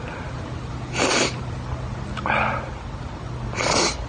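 A man sniffling while crying: two sharp sniffs about two and a half seconds apart, with a softer breath between them.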